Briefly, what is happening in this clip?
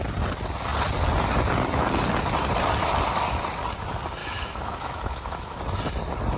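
Wind buffeting the microphone while sliding fast down a groomed ski slope, with the hiss of packed snow under the sliding edges.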